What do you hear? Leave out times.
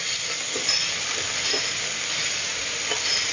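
Leaf-wrapped mushroom skewers sizzling in an oiled grill pan: a steady sizzle with a few small crackles as more skewers are laid in.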